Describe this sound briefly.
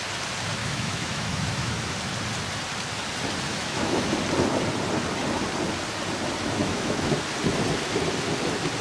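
Thunder rolling over steady rain.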